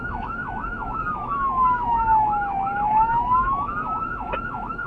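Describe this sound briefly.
Emergency vehicle siren on a wail.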